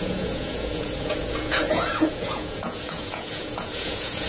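Steel spatula stirring and scraping frying onion and ginger-garlic paste in an iron kadai, clinking sharply against the pan about five times from about two seconds in, over a faint steady hiss.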